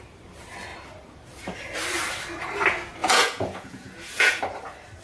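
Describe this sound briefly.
Kitchenware being handled on a counter.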